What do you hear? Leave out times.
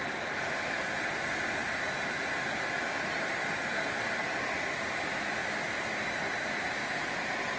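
Protek UNICO TT CNC milling machine milling closed-cell foam, its spindle and suction extraction running.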